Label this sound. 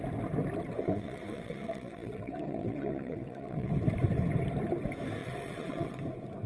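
scuba bubbles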